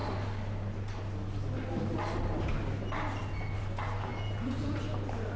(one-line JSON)
{"title": "hase-dera, kamakura, japan - hase-kannon", "date": "2013-11-17 16:42:00", "description": "inside of the temple, whisperings, steps, quietness", "latitude": "35.31", "longitude": "139.53", "altitude": "22", "timezone": "Asia/Tokyo"}